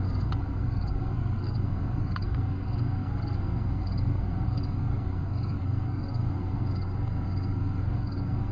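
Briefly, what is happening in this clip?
A cat eating dry kibble from a plastic tub: a few faint, scattered crunching clicks over a trail camera's steady low hum.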